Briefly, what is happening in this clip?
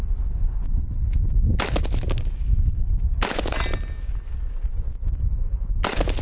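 Five 5.56 rifle shots from an AR-15 with a 20-inch barrel, fired one at a time at uneven intervals over a steady low rumble.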